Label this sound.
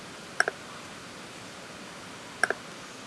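computer mouse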